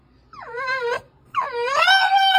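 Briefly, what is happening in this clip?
Dogs whining.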